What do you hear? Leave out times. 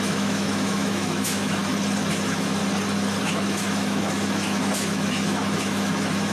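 Hotpoint front-loading washing machine running a wash with a towel in the drum.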